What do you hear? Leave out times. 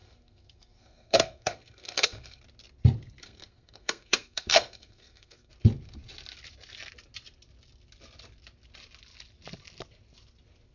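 Clear adhesive tape and plastic wrap being peeled and ripped off the shrink-wrapped sub-packs of a battery pack: a series of sharp tearing rips in several spells, with crinkling of the plastic in between.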